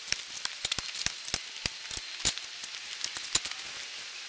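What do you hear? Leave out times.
Hand tools digging dry dirt: shovels, a rake and a pick scraping and striking soil and stones, heard as a dense, uneven run of sharp clicks and scrapes.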